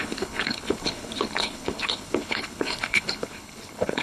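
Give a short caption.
Close-miked chewing of firm block cheese: wet mouth sounds with an irregular patter of sharp clicks and smacks.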